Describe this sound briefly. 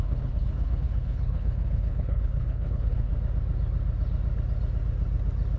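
Car driving: steady low engine and road rumble.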